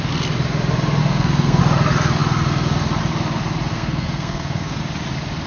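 A motor vehicle's engine passing: a low hum that grows louder to a peak about one and a half seconds in, then slowly fades away.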